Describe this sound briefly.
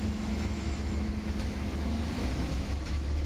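Scania N230UD double-decker bus under way, heard from the upper deck: a steady low rumble of its five-cylinder diesel engine and running gear. The engine note rises and falls several times as the bus pulls and changes speed.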